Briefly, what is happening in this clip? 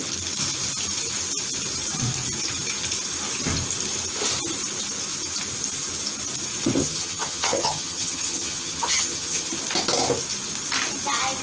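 Chopped onion, garlic and green chillies sizzling in hot oil in an aluminium kadai, a steady hiss.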